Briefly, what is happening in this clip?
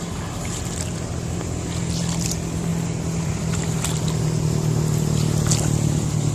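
Small engine running steadily.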